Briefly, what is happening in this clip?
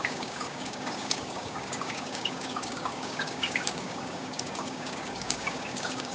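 Raindrops falling into still pond water.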